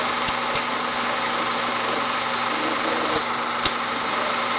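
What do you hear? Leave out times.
Steady hum and hiss of an old film transfer, with about half a dozen sharp clicks scattered through it; no voices come through even though an interview is on screen.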